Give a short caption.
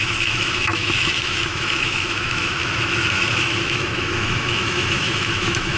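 Mountain bike rolling fast along a dirt singletrack: a steady buzzing hiss of tyres and drivetrain with wind.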